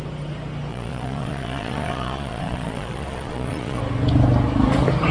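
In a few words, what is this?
vehicle engine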